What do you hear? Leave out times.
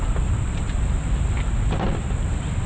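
A steady high-pitched insect chorus drones over a constant low rumble.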